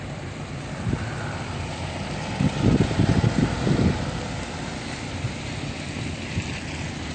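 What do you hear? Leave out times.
Cars driving past on a snow- and slush-covered street, their tyres hissing as they pass.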